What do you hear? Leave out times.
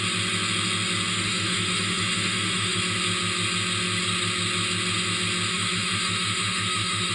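Hexacopter's six electric motors and propellers whirring steadily in flight, heard from the GoPro camera mounted on the craft.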